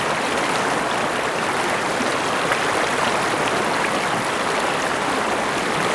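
Steady rush of river rapids, a field recording of white water.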